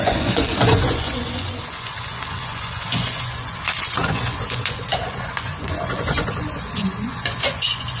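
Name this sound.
frying pan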